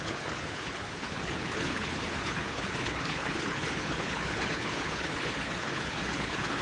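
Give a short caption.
Steady rain falling: an even, unbroken hiss with no single drops or knocks standing out.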